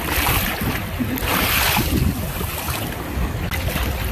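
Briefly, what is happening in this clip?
Sea water splashing around a paddled kayak, in a few hissing surges, over a steady rumble of wind on the microphone.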